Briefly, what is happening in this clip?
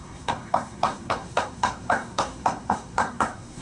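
Tok sen massage.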